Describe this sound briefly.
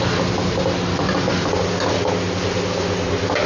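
Metal spatula scraping and clanking against a wok while chicken with pickled mustard greens and chilies is stir-fried, over a steady sizzle and a low hum.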